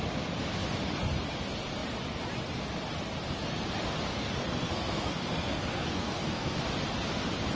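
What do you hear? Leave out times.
Flash-flood water rushing in a steady, even torrent, strongest in the low range.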